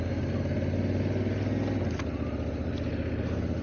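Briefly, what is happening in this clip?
Honda Africa Twin parallel-twin motorcycle engine running under way, with wind and road noise.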